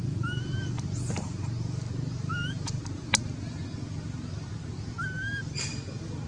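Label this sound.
animal call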